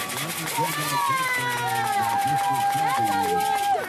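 Spectators shouting and cheering, many voices overlapping at once, with one voice holding a long steady call through the second half.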